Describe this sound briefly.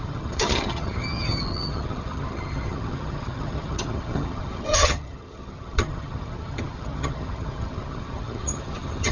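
Clicks and clunks from a bus's manual door lever and its metal linkage.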